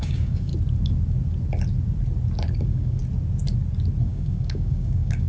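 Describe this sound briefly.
A dog gnawing a hard teal chew bone: scattered faint clicks and scrapes of teeth on the toy, over a steady low hum.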